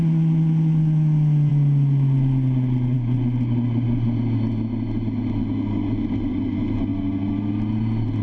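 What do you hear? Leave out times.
BMW S1000RR's inline-four engine at high revs, heard from on board at speed.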